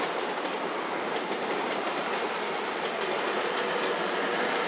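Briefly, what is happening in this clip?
Passenger train running past at close range: a steady rolling rumble with occasional wheel clicks over rail joints.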